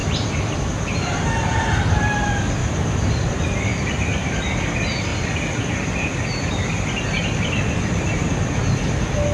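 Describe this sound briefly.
Early-morning birdsong: several birds chirping and calling.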